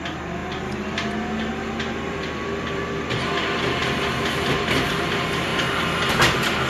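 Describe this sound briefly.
Office multifunction copier making a copy. Scattered clicks and knocks come first.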